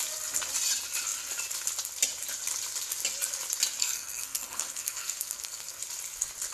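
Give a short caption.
Beaten egg frying in hot cooking oil in a wok, a steady sizzle full of small crackles and pops.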